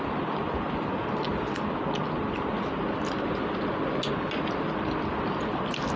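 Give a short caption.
A person chewing and eating rice and curry by hand, close to a clip-on microphone: scattered small clicks and mouth sounds at irregular moments over a steady background hiss.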